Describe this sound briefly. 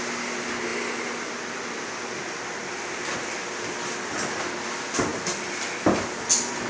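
Steady room noise inside a small wooden cabin.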